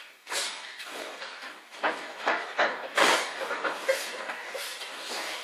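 Boxing gloves landing during children's sparring: an irregular series of short slaps and thuds, about two a second, with gloves striking gloves and headguards.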